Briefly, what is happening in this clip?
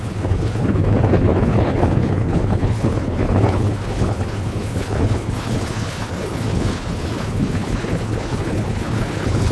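Steady wind buffeting the microphone aboard a Catalina 320 sailboat under sail, with choppy water rushing and slapping along the hull.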